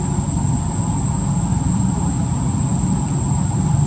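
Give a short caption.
Outdoor background of a steady, high-pitched insect drone over a low rumble.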